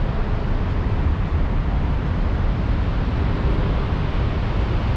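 Steady roar of Niagara Falls, a constant rushing of falling water, mixed with wind rumbling on the microphone.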